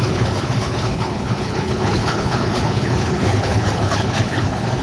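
Zoo tourist train running, heard from its open passenger car: a steady low rumble with faint, regular clatter.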